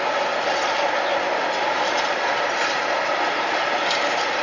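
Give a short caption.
Freight train of covered hopper wagons running past at a steady pace: a continuous rumble and rattle of wagons and wheels on the track, with a few sharper clanks.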